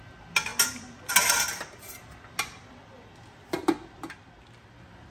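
A metal ladle clicks and scrapes against a wide metal cooking pan. About three and a half seconds in, the metal lid is set down on the pan with a sharp clank, followed by a smaller clink.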